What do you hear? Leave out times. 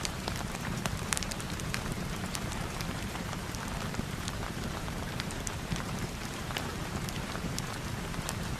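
Steady rain ambience with scattered sharp crackles of a wood fire mixed in.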